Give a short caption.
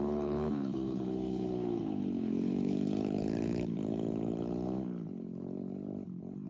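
Small dirt bike's engine revving up and dropping back again and again as it is ridden hard through tight sliding turns on loose dirt.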